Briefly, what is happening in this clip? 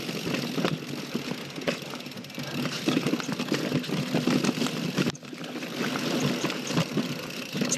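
YT Jeffsy full-suspension mountain bike riding down dirt singletrack: steady tyre noise over dirt and dry leaves, with frequent clicks, knocks and rattles as the bike hits roots and bumps.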